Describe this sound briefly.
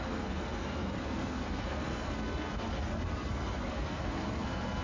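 Indian Railways electric locomotive rolling slowly past as the train departs.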